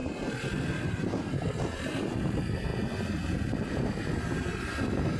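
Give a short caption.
Wind buffeting the microphone and a scooter running along the road while riding, a steady low noise with no breaks.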